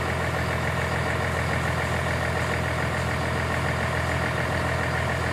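Engine of a crane truck running steadily, an even low hum with no change in speed.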